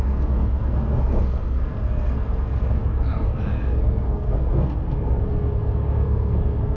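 Inside a charter bus cruising on the highway: a steady low rumble of engine and tyres, with a constant drone over it.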